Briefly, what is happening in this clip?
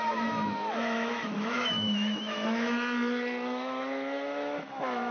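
Race car engines at full throttle, revving hard up through the gears, the pitch climbing and dropping back at each gear change; several cars pass in turn.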